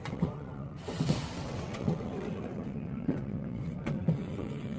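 Passenger train running, with a steady rumble and irregular sharp knocks of the wheels over rail joints; it gets louder about half a second in.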